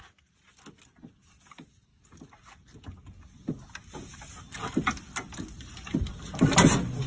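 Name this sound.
handling noise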